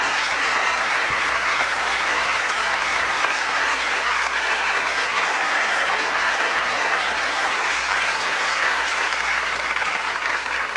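Audience applauding, long and sustained, starting to die down near the end.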